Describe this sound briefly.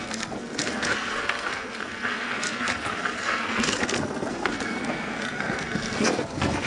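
Cannondale Habit Neo 4 electric mountain bike riding a bumpy dirt trail: tyres rumbling over dirt and rock with the bike clattering and knocking over bumps.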